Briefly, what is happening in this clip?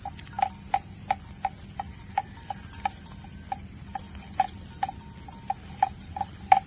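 Water buffalo grazing, tearing grass with its mouth.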